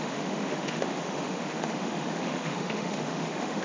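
Shallow mountain river rushing over boulders, with faint, scattered clicks and clacks of softball-sized rocks tumbling down a rock slide.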